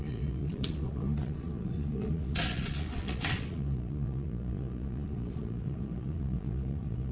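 Small handling noises as jewelry is taken off: one sharp little click just under a second in, then about a second of rustling, over a steady low room hum.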